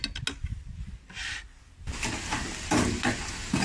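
A few light clicks of metal skewers against each other and the platter. After that comes clatter and knocking as charcoal is poked and shifted in a metal grill box, with one sharp knock about three seconds in.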